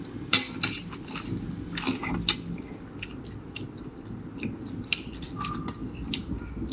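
People eating: chewing and wet mouth sounds with many short clicks of metal spoons and a fork against teeth and dishes, the sharpest about half a second and about two seconds in.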